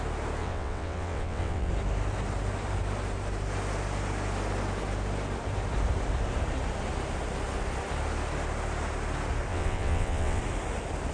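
Surf breaking on the shore, a steady rush of waves, with wind rumbling on the microphone.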